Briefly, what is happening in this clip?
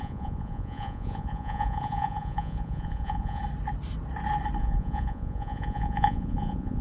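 Glass seed beads of a beaded kaleidocycle clicking and rubbing against each other as the piece is folded and rotated by hand, in scattered runs of small clicks, over a faint steady hum.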